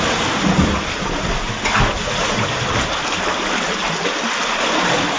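Sea water washing and splashing close around the microphone, a steady noisy wash with brief surges about a half and one and a half seconds in.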